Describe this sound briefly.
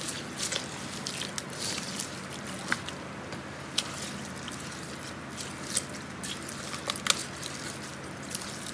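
A steel spoon mixing thick, oily tamarind pickle paste in a stainless steel bowl.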